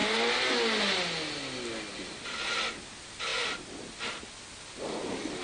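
Rally car engine revved up and back down while the car sits at a standstill, then a few short clicks or clunks, and the revs climb again near the end.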